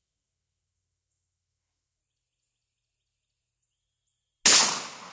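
A single shot from a .454 Casull revolver about four seconds in: a sudden, very loud report that dies away over about a second.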